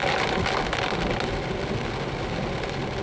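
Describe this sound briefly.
Rain falling on a moving car's windscreen and roof, with tyres hissing on the wet road, heard inside the cabin. It is steady.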